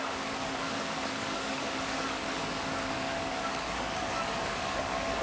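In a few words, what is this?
stream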